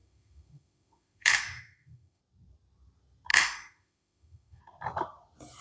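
Small plastic dollhouse toy pieces clacking as they are set down and pushed into place: two sharp clacks about two seconds apart, then a few lighter knocks and a brief scrape near the end.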